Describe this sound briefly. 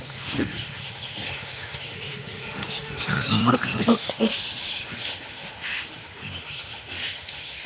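A herd of pigs grunting while they forage, in irregular bunches of short calls with a few longer, held pitched calls among them.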